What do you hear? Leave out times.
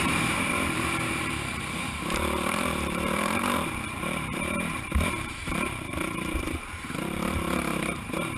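Off-road dirt bike engine heard close up, revving up and down again and again as the rider races over rough ground, with the bike clattering over the terrain.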